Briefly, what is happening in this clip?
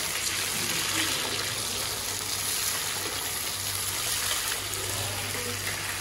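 Meat kebab skewers deep-frying in hot oil in a large kazan: a faint, steady sizzle with scattered small pops.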